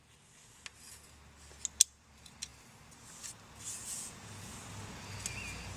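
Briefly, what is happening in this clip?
Ratcheting pipe cutter clicking as it is squeezed shut through a plastic geothermal loop pipe.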